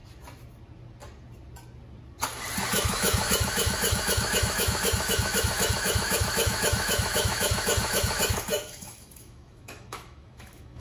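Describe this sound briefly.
10 hp Briggs & Stratton L-head engine being cranked over by a cordless drill on the flywheel nut during a compression test.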